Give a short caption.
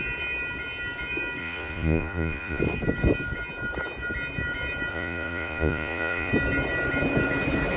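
Metra commuter train of bilevel passenger cars passing close by, wheels rumbling and clacking over the rails.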